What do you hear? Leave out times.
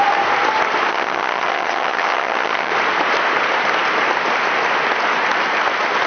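Opera house audience applauding steadily as an aria ends, the singer taking her bow.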